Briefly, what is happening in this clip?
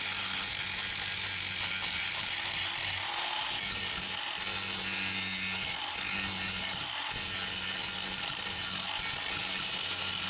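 Angle grinder with an abrasive disc grinding down fresh tack welds on a steel car firewall, a steady rasping grind over the motor's hum. This is the welded crack being ground smooth.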